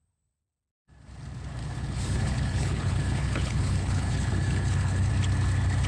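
An engine running steadily with a low drone and a thin high whine on top, fading in about a second in after a moment of silence. A few light clinks, like utensils against a steel bowl, sound over it.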